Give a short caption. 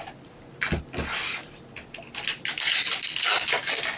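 Plastic wrappers of 2018-19 Panini Prizm basketball cello packs being torn open and crinkled by hand, in several bursts of crackly rustling with short pauses between.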